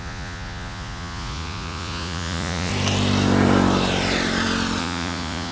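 Propeller aircraft flying over: a steady engine drone that slowly swells to its loudest about three and a half seconds in, then fades.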